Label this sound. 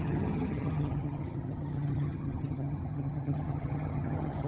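road traffic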